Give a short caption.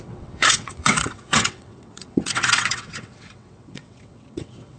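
Sharp clacks of a cowboy boot and thin crushed tin on concrete: three in quick succession, a brief crinkling rustle of the tin.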